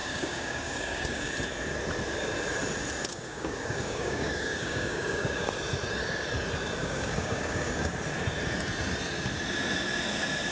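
Jet airliner on the airport apron running, a steady rushing noise with a high steady whine; it dips briefly about three and a half seconds in.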